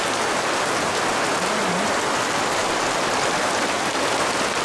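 Heavy rain falling steadily: a dense, even hiss dotted with the sharp ticks of individual drops.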